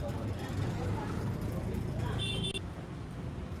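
Street traffic noise, a steady low hum, with a short high-pitched horn toot a little past halfway.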